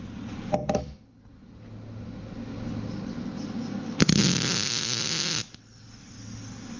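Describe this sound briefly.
Electric arc welding.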